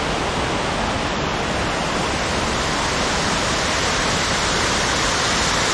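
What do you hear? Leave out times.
Waterfall in heavy monsoon flow: a loud, steady rush of falling water.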